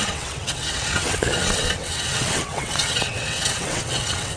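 Metal-bladed thatching rake lightly raking grass seed into a thin layer of topsoil: a soft scraping of the steel tines through the loose dirt.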